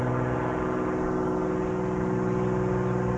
Soboli, Rijeka, Croatia - birds, airplane, motorbike
Primorsko-Goranska županija, Hrvatska, 15 June 2013